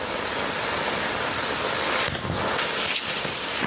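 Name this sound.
firework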